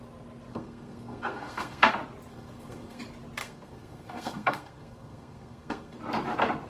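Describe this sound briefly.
Cured fiberglass mold being flexed and pulled apart by hand: scattered sharp cracks, creaks and knocks from the laminate.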